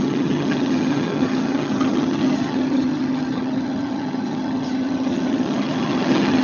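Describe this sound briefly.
Hammel VB 950 DK pre-shredder running under load: its engine keeps up a steady low hum while the shredder shafts grind through scrap in the hopper, with a noisy crunching that swells and eases and an occasional sharp knock.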